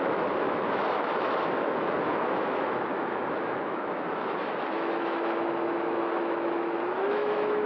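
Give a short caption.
Airflow rushing over the onboard camera's microphone of a Volantex Firstar 1600 EX FPV plane in flight, with the hum of its 2836/1200KV brushless motor and 7x5 propeller.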